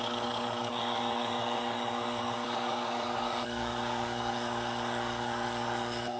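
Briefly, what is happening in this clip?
Small metal lathe running, turning a brass rod with a carbide insert tool: a steady motor hum with a hissing cutting sound over it that shifts as the cut changes.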